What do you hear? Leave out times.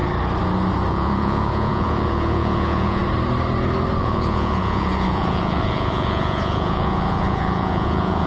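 Go-kart heard from on board while lapping at speed: its motor runs steadily under power, with short tyre squeals and scrabbling on the slick indoor track floor that recur through the corners.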